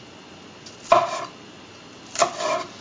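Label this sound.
knife chopping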